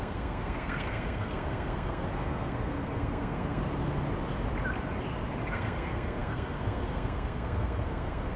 臺北機廠, Taiwan - Birdsong
Factory in this area in the future will be demolished, Disused railway factory
Zoom H2n MS + XY
26 September 2014, ~15:00